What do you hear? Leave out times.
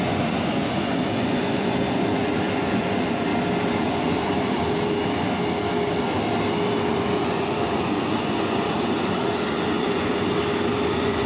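Heavy rescue trucks' diesel engines idling close by: a loud, steady drone with a held hum.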